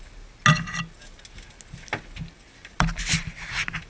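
Gear handled on a boat deck: two sharp knocks about two seconds apart, the second followed by a metallic rattle and clinking, and a lighter knock near the end.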